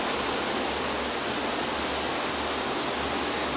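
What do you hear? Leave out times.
Paint spray gun hissing steadily as compressed air and paint are sprayed.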